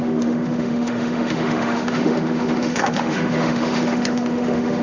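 A steady motor drone holding one even pitch, with a few short clicks and knocks about two to three seconds in.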